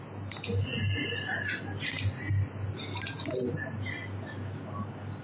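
Computer mouse clicking: about eight sharp clicks in four groups, several in quick pairs, over a faint steady hum.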